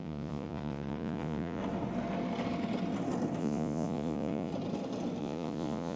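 Motor scooter towing a small wheeled cart passing close by, a rumbling, rattling noise that swells to its loudest midway.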